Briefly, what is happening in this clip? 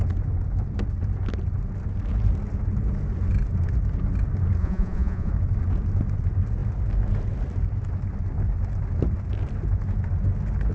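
Heavy rain falling on a car's roof and windshield as the car drives slowly, over a steady low engine and road rumble.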